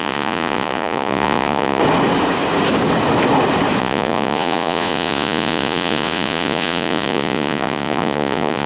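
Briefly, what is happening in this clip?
London Underground Metropolitan line trains passing on curved track: a steady rumble of wheels on rail with clatter, and short high squeals from the wheels.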